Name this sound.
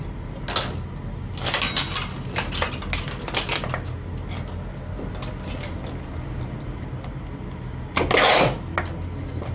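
film editing table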